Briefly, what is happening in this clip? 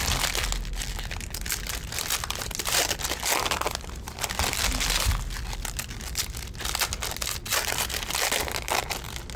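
Foil trading-card pack wrappers being torn open and crinkled, with cards being handled and sorted in between. There are irregular crackles and rustles throughout, with sharper tearing strokes scattered among them.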